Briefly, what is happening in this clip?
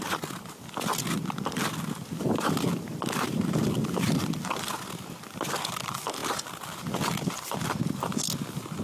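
Ice skate blades on rough, scratched natural lake ice: a series of scraping push-off strokes and gliding hisses, a stroke with each stride, uneven in rhythm.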